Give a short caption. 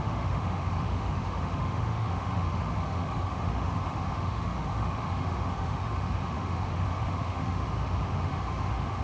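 Steady whirring hum and hiss of a fan or motor running, unchanging throughout.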